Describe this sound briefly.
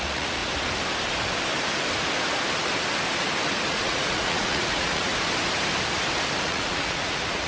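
Wind blowing across the microphone and through the surrounding trees.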